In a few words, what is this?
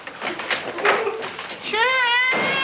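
man's yell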